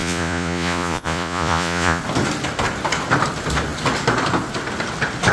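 Hailstones and heavy rain pelting a metal door and the surfaces around it: a dense, rapid clatter of hits over the steady rush of the downpour, with a split-second break about a second in.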